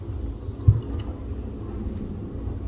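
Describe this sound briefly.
Scattered small clicks and taps of tools and parts being handled during a smartphone disassembly, a few of them sharper knocks.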